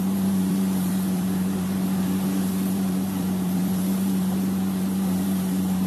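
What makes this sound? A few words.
spray gun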